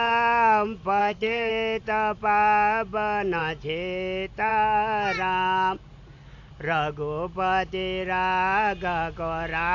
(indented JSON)
{
  "title": "Swarg Ashram, Rishikesh, Uttarakhand, Inde - Rishikesh - Lépreux",
  "date": "2008-06-18 19:15:00",
  "latitude": "30.12",
  "longitude": "78.31",
  "altitude": "339",
  "timezone": "Asia/Kolkata"
}